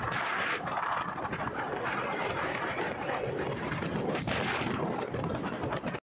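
Wind rushing over the phone's microphone on a moving motorcycle, mixed with the bike's running and road noise. It cuts off suddenly near the end.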